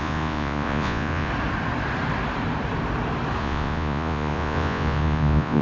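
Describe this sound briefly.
Steady engine running low under a bed of passing road traffic.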